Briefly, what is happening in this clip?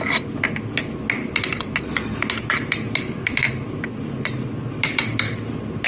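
Metal spoon clinking and scraping against a glass bowl and a glass jar as shredded vegetables are spooned in and packed down.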